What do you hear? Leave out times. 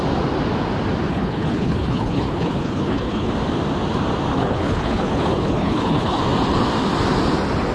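Ocean surf breaking and washing up a sandy beach, a steady loud rush, with wind rumbling on the microphone.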